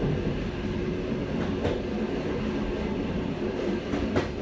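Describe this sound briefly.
Train running at speed: a steady rumble of wheels on rail.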